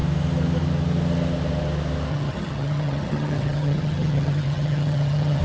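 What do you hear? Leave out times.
A motor vehicle engine idling.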